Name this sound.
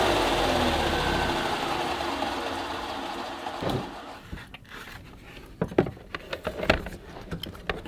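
disc sander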